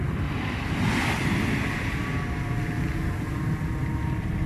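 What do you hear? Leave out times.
Small waves washing up on a sandy beach.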